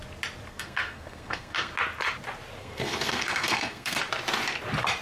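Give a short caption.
A few light clicks and taps.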